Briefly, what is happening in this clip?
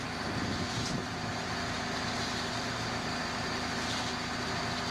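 Diesel concrete mixer pump and its aggregate feeder running steadily.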